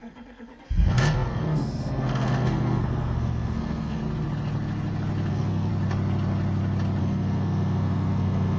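Audi RS5's 4.2-litre V8 being remote-started. The starter cranks for about a second, then the engine catches with a rev flare that rises and falls, and it settles into a steady idle.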